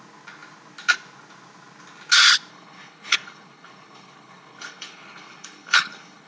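Small metal hardware (bolt, washer, nut) clicking and knocking against PVC pipe as it is fitted by hand: five short, separate clicks, the one about two seconds in the loudest and a little drawn out.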